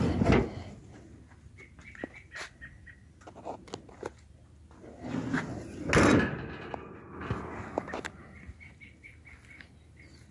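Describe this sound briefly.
Steel utility-body compartment doors and latches being worked.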